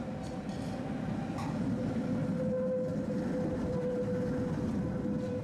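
Tatra T3 tram passing close by, its wheels and running gear rumbling on the rails, louder as it draws level. A steady whine runs through the rumble, and there are sharp clicks from the wheels twice.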